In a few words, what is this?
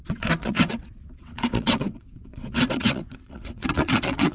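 handling noise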